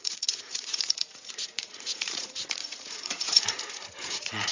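Dense crinkling and crackling, a rapid string of sharp little crackles, as a pizza cutter is worked in a mock torture scene.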